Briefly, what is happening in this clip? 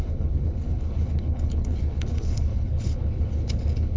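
Small clicks and light rattling from a metal phone-mount base being pushed and worked into the seam of the dashboard trim above the air vent.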